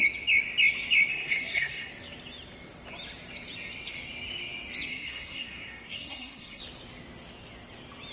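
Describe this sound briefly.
Songbirds chirping and singing throughout.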